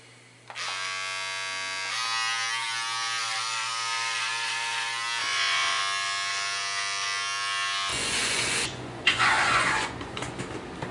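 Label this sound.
beard trimmer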